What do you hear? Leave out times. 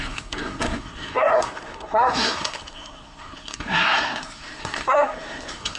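Hunting hounds barking in irregular runs of short barks, baying a wounded wild boar.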